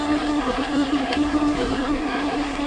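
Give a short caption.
Steady hum and low rumble of a mountain bike being ridden on the road, the pitch holding constant at a steady riding speed.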